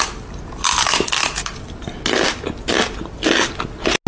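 A dog licking and nibbling a cat's head, a run of short, irregular mouth strokes two or three a second. A dance beat with a thudding kick drum starts near the end.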